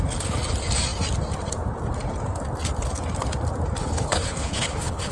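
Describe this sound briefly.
Campfire coals crackling with frequent sharp pops, and a wooden stick scraping and prodding at the coals and the flat cooking stone.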